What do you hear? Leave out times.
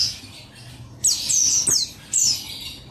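Buxtoni white-eye (pleci) singing, calling out to a rival: quick, high-pitched falling chirps in rapid clusters, broken by busier twittering passages.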